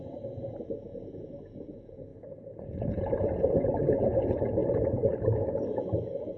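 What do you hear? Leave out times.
A diver breathing underwater through the demand regulator of a hookah (surface-supplied air) rig. Each inhale draws a faint high whistling hiss through the valve, and each exhale is a loud gush of bubbles.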